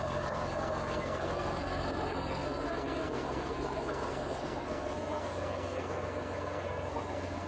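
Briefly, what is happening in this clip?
Caterpillar 3306T turbocharged inline-six diesel engine running steadily on a test stand, a constant low hum under a dense mechanical clatter.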